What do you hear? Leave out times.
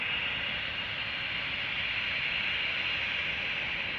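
Boeing 787-8 jet engines at low taxi power: a steady hiss with a faint high whine, swelling and easing as the airliner taxis toward the runway and turns.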